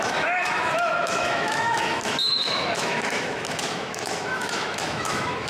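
Shouting voices of spectators and coaches at a wrestling match, with frequent sharp knocks and thumps throughout and a brief high squeak about two seconds in.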